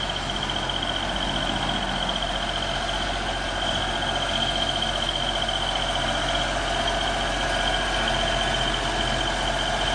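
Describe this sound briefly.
The Deutz diesel engine of a 2006 JLG 450AJ articulating boom lift running steadily while the boom is worked.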